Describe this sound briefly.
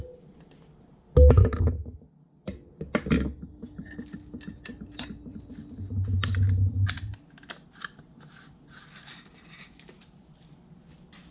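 Piston ring compressor and pistons being fitted into the cylinders of a 1942 Farmall H engine block: irregular metal clicks, clinks and light knocks.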